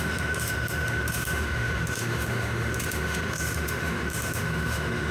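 Small kitchen knife cutting a green chilli held in the hand, making irregular faint crisp clicks as the blade snaps through the pod. A steady faint high tone and low hum lie underneath.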